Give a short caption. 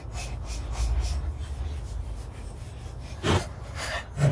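Hand ratchet on a long extension with a 5/8-inch spark plug socket, loosening and backing spark plugs out of a Saab 9-3's cylinder head. It gives irregular clicks, scrapes and small metal clinks in clusters with pauses between them, over a low steady rumble.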